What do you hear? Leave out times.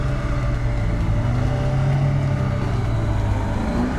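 Lada 4x4 Urban off-roader's engine revving under load on loose sand, its pitch rising and falling several times.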